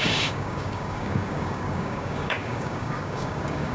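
Wooden Jenga blocks being worked loose from a stacked tower: faint rubbing of wood on wood, with one sharp wooden click about two and a half seconds in.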